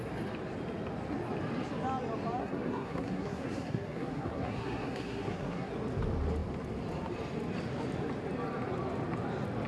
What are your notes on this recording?
atmosphere in the core of the town towards the end of war; tower bells ringing 11a.m., a few commentaries of citizens about taking care